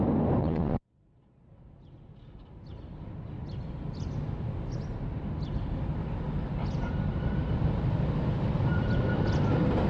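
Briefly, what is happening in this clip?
Brussels trams running on their track.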